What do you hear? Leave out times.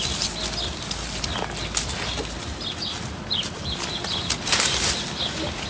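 Small hand trowel scratching and scraping in dry soil and dead grass.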